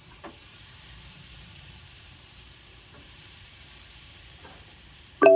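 Chicken thighs sizzling on the hot grate of a charcoal-fired Oklahoma Joe's Bronco drum smoker as more pieces are laid on, with a light tap about half a second in. Near the end, a short, loud pitched sound breaks in.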